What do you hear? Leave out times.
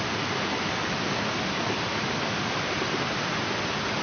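Steady rushing of a small waterfall pouring into a stream, an even hiss of falling water.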